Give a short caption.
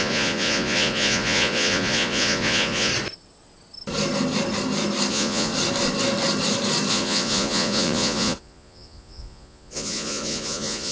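Abrasive paper being rubbed by hand over the flat metal blade of an old rusty hand tool clamped in a vise, sanding off rust.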